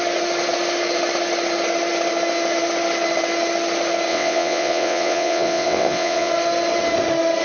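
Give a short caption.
Electric hand mixer running steadily, its beaters whipping cold heavy cream in a stainless steel bowl toward stiff peaks, with an even motor hum.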